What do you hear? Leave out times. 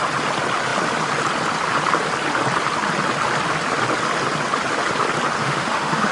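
Mountain stream rushing and splashing over rocks in a small rapid, a steady full rush of water.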